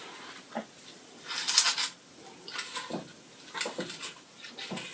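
Metal fork scraping and knocking against a Power Air Fryer XL basket as a steak is turned over: a handful of short, quiet scrapes and clicks, the loudest about two seconds in.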